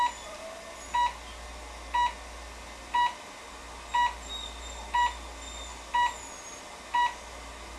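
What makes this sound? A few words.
therapy laser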